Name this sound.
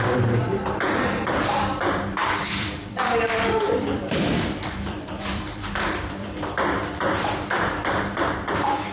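table tennis ball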